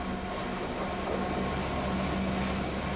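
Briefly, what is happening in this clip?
A Class 66 diesel locomotive's two-stroke V12 engine running steadily as the train approaches and passes at speed.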